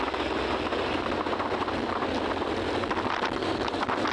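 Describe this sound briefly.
Motor scooter ride in traffic, heard from the rider's seat: a steady, loud rush of engine, tyre and wind noise.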